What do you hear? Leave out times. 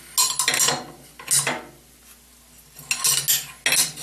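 Metal clinks and rattles of a wrench and spindle parts as a sanding drum is fitted and its nut tightened on a spindle sander's spindle, irregular and in short spells with pauses between.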